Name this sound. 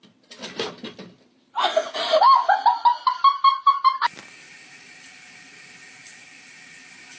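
running water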